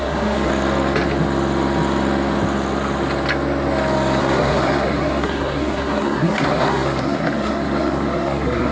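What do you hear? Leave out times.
John Deere 1025R compact tractor's three-cylinder diesel running steadily as its front loader scrapes and dumps dirt, with a few sharp knocks along the way.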